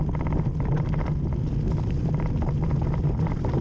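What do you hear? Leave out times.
Loud, steady rumble of mountain-bike tyres running fast over a gravel dirt road, with wind on the microphone and the bike and camera mount rattling over loose stones.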